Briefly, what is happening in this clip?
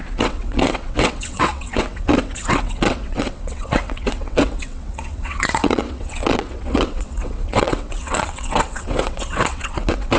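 Close-miked crunching and chewing of hard ice coated in matcha powder.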